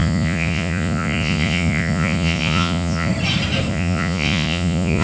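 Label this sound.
bird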